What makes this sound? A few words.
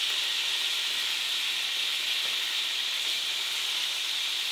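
frying pan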